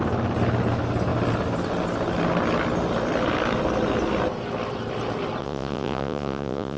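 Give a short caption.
Firefighting helicopter with an underslung water bucket flying over, its rotor and engine making a steady drone.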